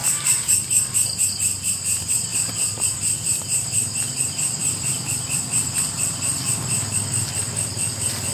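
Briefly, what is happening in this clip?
Night-time chorus of crickets and other insects.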